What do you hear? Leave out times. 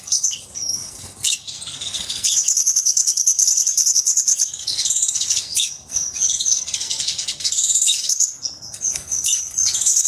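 Crimson sunbird (sepah raja) singing.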